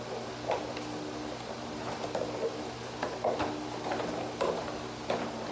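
Cardboard shoe box and paper shopping bag being handled and opened: scattered light taps, clicks and rustles, over a steady low hum.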